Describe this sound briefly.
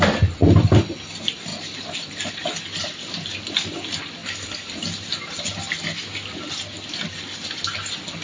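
Kitchen tap running into a stainless steel sink full of tomatoes, with uneven splashing as the tomatoes are rubbed clean by hand under the stream.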